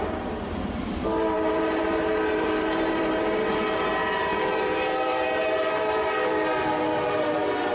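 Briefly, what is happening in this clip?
CSX freight locomotive's air horn sounding a chord of several notes.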